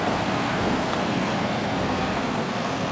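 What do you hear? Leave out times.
A steady, even rushing hiss with no pitched sound in it.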